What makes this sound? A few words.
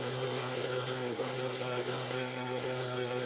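electric motor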